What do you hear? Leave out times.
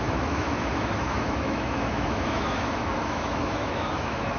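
Cabin noise of an MTR M-Train electric multiple unit on the move: a steady, even running noise of wheels on rails with a low hum underneath.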